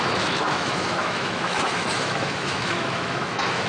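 Hydraulic demolition excavators running steadily, with irregular clanks and knocks of steel and concrete rubble being worked; the sharpest knock comes near the end.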